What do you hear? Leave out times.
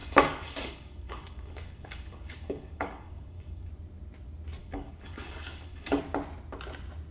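Small cardboard box being opened and its contents handled: a few sharp clicks and rustles of card and paper.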